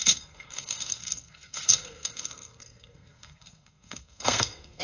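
Beads and metal chains of a tangled pile of costume jewellery clicking and rattling lightly as they are handled, then a loud cough right at the end.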